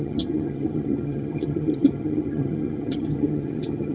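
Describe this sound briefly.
Scattered light clicks and scrapes of hand work with a needle-tipped syringe and tools on a laptop motherboard around its DC power jack, two ticks a little sharper than the rest, over a steady low hum.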